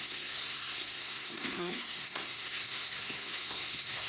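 Chicken pieces with onion and green chili sizzling in oil in a frying pan, with a steady hiss as a wooden utensil stirs them. A few sharp taps of the utensil against the pan.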